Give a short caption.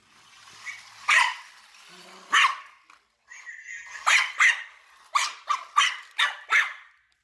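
Maltese dog barking repeatedly at a remote-control toy police car, short high barks in quick clusters with brief pauses between them.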